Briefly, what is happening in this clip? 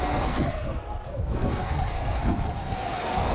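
Sur-Ron electric dirt bike's motor whining as it is ridden over dirt jumps and rollers, the whine mostly steady with its pitch dipping a few times as the throttle comes off. Wind rushes over the microphone and knobby tyres run on the dirt underneath.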